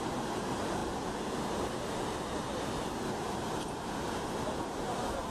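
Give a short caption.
Torrent of flood water pouring off a high hillside chute and crashing onto the ground below: a steady, loud rushing of water that does not let up.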